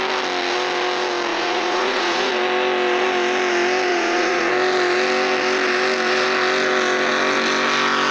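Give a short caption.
Modified four-wheel-drive pulling truck's engine running flat out at high revs under full load as it drags the weight-transfer sled. The pitch holds nearly steady with a slight waver.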